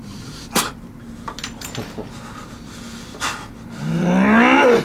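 A sharp click about half a second in and a few faint ticks, then a man's drawn-out groan rising in pitch, lasting about a second, near the end.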